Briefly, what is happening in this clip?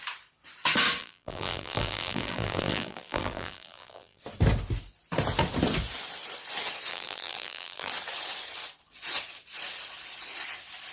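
Plastic wrapping crinkling and rustling in irregular bursts, with scrapes and a few sharp knocks from a cardboard box and fan parts, as a boxed pedestal fan is unpacked.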